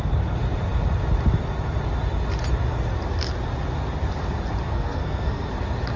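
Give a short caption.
Diesel engines of a convoy of on-track rail maintenance machines running as the machines creep slowly along the track, a steady low rumble with a few faint clicks.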